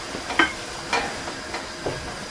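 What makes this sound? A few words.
spoon stirring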